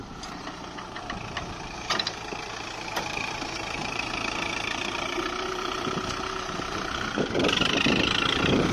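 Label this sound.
tractor engine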